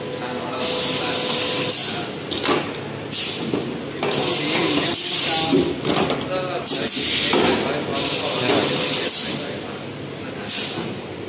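Toner cartridge flow-wrap packing machine running, with short, sharp hisses recurring about once a second over the machine's steady running sound. Indistinct voices can be heard in the background.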